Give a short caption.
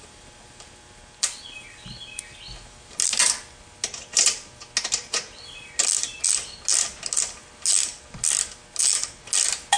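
Socket ratchet wrench clicking as it drives in the blower housing bolts.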